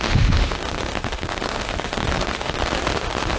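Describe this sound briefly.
Steady rain.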